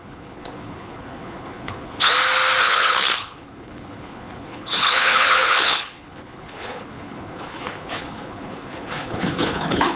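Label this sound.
power ratchet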